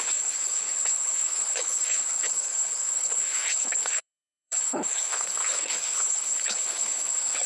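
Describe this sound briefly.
Steady high-pitched insect drone, with scattered faint ticks and rustles.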